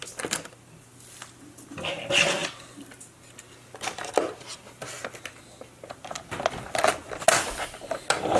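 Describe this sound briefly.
Die-cast toy cars being handled and set into a plastic carrying case: scattered clicks and clatter of metal and plastic, with several short rubbing scrapes as the cars slide into the slots and the cover goes on.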